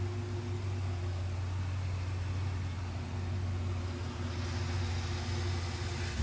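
Ford SVT Lightning's supercharged 5.4-litre V8 idling steadily while warming up, under the even rush of its newly fitted electric cooling fans. Near the end the engine note steps up as it starts to be revved.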